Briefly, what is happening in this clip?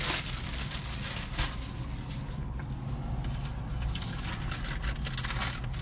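Close-up eating and handling noises from a fried-chicken slider meal.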